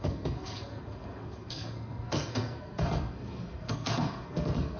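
A few sharp, light knocks and taps, scattered irregularly through the second half, over a low steady hum.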